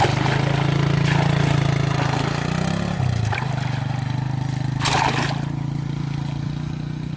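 Steady electric buzz of a battery-powered electrofishing rig (pole electrode wired to a floating power box), its pitch stepping a little about two and a half seconds in. A brief splash about four and a half seconds in.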